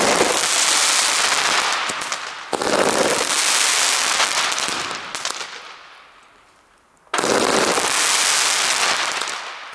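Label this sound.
firework battery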